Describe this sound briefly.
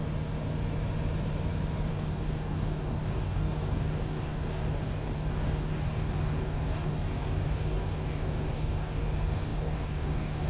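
Light aircraft's engine and propeller droning steadily at cruise, heard from inside the cockpit.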